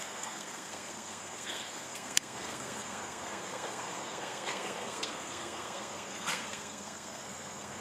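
Insects trilling steadily at a high pitch over the faint rustle of an outdoor crowd, with one sharp click about two seconds in.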